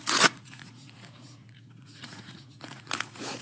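Handmade duct-tape portfolio being handled: a sharp crinkling rustle of the stiff taped pieces about half a second in, then faint rustling and a couple of small clicks.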